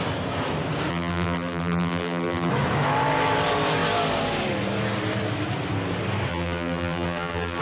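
Dirt-track modified race car engine running hard around the oval. Its pitch rises and falls once, about three to four seconds in, as the car sweeps past.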